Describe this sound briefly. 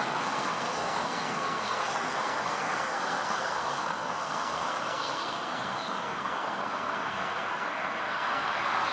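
Four-engined Airbus A340 jet airliner on final approach and flaring to land: a steady, even rush of jet engine noise.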